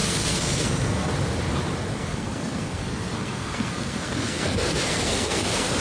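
Choppy sea surf washing on a rocky shore, with wind on the microphone; one louder wave breaks near the end.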